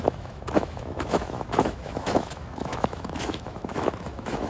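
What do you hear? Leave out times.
Footsteps crunching in snow at a quick, steady walking pace, each step a short crisp crunch.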